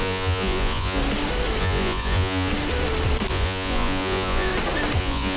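Computer mouse clicking: a handful of sharp clicks, some in quick pairs, spaced a second or two apart.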